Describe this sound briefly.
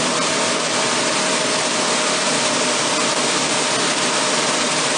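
Inside the cabin of an AeroTrek A240 light sport aircraft in flight: the engine and propeller run steadily, with a few low steady tones, under a loud hiss of airflow.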